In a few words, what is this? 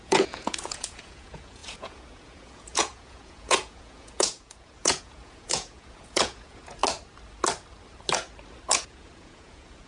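slime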